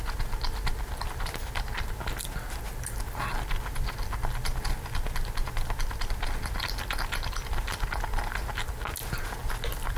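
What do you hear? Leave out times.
Close-miked chewing and biting.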